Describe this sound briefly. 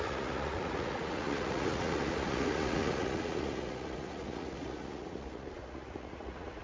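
Ocean surf.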